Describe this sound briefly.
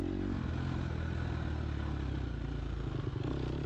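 KTM 250 XC-F off-road motorcycle's single-cylinder four-stroke engine being ridden hard.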